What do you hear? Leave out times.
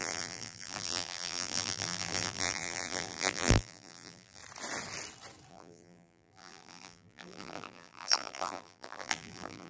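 Cardboard packaging and plastic wrap rustling and crinkling as a hair trimmer and its accessories are unpacked by hand.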